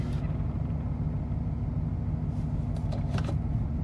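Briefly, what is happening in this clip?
2006 Lincoln Navigator's 5.4-litre three-valve V8 running and missing.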